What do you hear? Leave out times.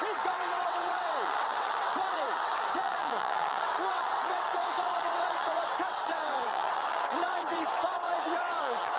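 Stadium crowd cheering loudly and steadily as a kickoff is returned for a touchdown.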